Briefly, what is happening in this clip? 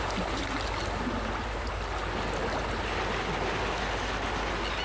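Shoreline ambience of wind and small waves on calm bay water.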